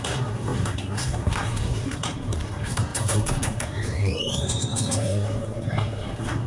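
Pit bull puppies scrabbling in a plastic laundry basket: quick clicks and scratches of claws on plastic, thickest about two and a half to three and a half seconds in. About three and a half seconds in, one puppy gives a single high whine that rises in pitch.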